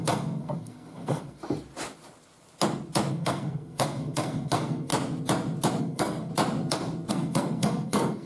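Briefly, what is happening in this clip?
Steel body hammer striking a welded-in sheet-metal patch panel against a dolly, shaping the patch's lip at the wheel arch.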